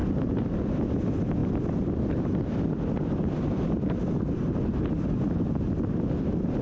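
Wind buffeting the microphone: a loud, steady low rumble with no letup.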